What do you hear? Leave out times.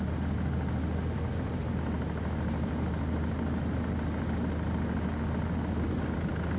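Inside the cabin of a 1999 NovaBus RTS transit bus: its Cummins ISC inline-six diesel engine running under a steady, even rumble of road and body noise.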